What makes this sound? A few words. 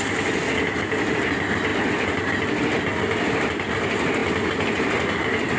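train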